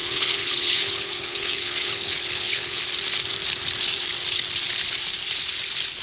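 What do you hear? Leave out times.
Large bonfire of timber burning.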